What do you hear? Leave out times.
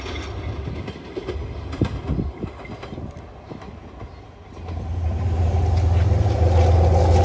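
Diesel locomotive approaching along the track.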